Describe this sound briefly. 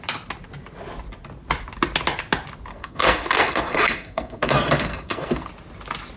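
Scattered clicks and rustles as plastic parts and plush fur of a toy are handled.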